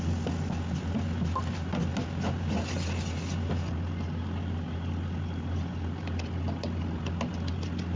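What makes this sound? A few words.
frying pan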